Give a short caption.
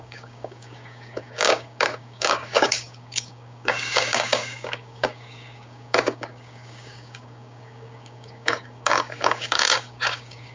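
Irregular small metallic clicks, taps and scrapes in scattered groups: a loose screwdriver bit being turned in a deep, recessed screw hole in the plastic back case of a Sangean ATS-909X2 radio, slipping and catching on the screw.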